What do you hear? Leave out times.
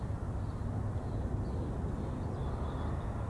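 Steady low rumbling background noise outdoors, with no distinct events, as picked up by a nest camera's microphone.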